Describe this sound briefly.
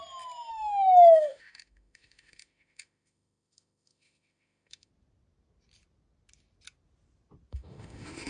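Police siren.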